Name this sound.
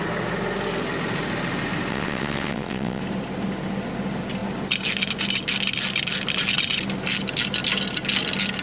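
tractor engine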